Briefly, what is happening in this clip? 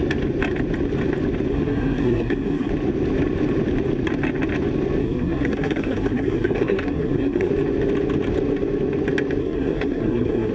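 Twin Honda 225 V6 four-stroke outboard motors running steadily at cruising speed under way.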